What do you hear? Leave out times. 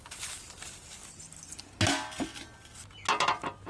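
Plastic jars of wooden toothpicks being set down one by one on a steel tray.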